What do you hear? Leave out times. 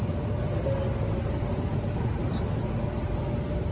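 Passenger airliner cabin noise in flight: a deep, steady rumble of engine and air noise with a faint steady whine over it.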